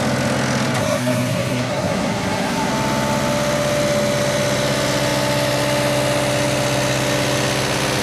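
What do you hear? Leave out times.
Caterpillar 277C compact track loader's diesel engine running steadily under load while it pushes a front-mounted grader blade through sand.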